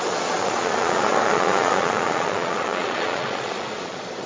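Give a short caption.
Ocean surf breaking on a beach.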